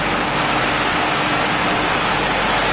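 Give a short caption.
Automatic rollover car wash in operation.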